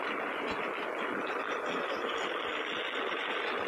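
Electric unicycle's tyre rolling on a dirt and gravel track, a steady even rolling noise with a few faint ticks.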